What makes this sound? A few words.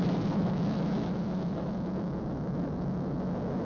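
noise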